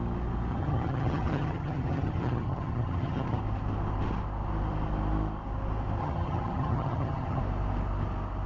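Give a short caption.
BMW R1250 boxer-twin motorcycle engine running steadily at highway cruising speed, heard from the rider's seat under a steady rush of wind and road noise.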